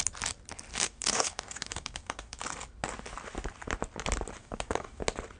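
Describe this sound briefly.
Long acrylic nails tapping quickly on a jewelled, embroidered fabric boot held close to the microphone, in dense runs of sharp clicks.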